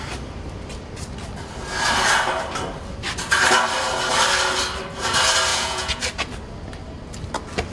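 Workers handling materials in a workshop: several long scraping, rubbing sounds in the middle, with scattered knocks and clicks of wood and tools.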